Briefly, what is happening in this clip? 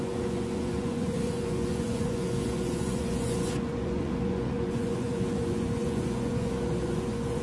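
Harder & Steenbeck Grafo T1 airbrush with a 0.15 mm nozzle and its needle cap off, hissing steadily as it sprays fine lines.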